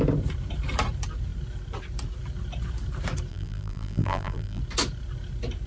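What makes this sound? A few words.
clock handling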